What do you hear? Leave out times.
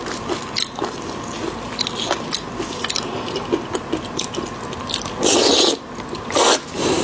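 Raw soy-sauce-marinated shrimp being pulled apart and peeled by plastic-gloved hands: many small, sharp crackles and clicks of shell and flesh separating.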